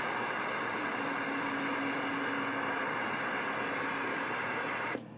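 Loud, steady rushing static from a Galaxy CB radio's speaker, with a low steady tone in it for a couple of seconds. It cuts off abruptly with a click about four and a half seconds in.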